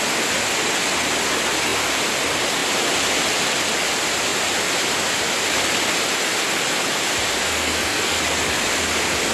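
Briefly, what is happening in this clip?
Waterfall cascading over rocks close to the microphone: a loud, steady rush of white water.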